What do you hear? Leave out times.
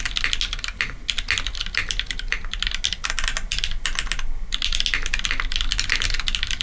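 Fast, continuous typing on a Sirius mechanical keyboard with lubed Gateron Yellow linear switches, a POM plate and GMK keycaps: a dense run of keystrokes.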